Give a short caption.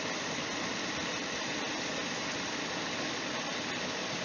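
Rushing water of a mountain stream, close by: a loud, steady roar with no rhythm.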